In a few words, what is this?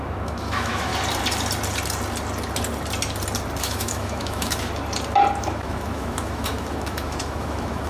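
frying food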